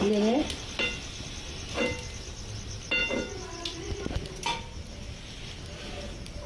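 Steel slotted spoon clinking against a wok and a perforated steel plate, about five sharp metallic taps a second or so apart, as fried pumpkin gharge are lifted out of the oil and set down to drain.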